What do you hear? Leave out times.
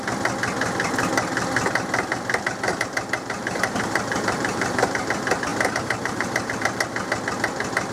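The International BD-264 four-cylinder diesel of a Drott 100 loader running just after a cold start, warming up with a rapid, even beat.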